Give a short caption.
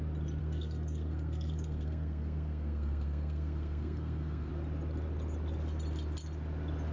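Skogsjan forestry harvester's diesel engine running steadily with a deep hum.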